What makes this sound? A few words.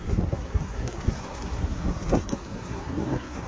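wind noise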